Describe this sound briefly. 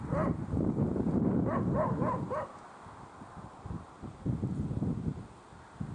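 A dog barking in short bursts.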